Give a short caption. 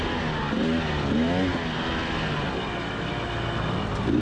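Husqvarna TE300i two-stroke single-cylinder dirt bike engine under riding load.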